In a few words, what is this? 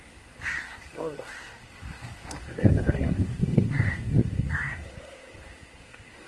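bird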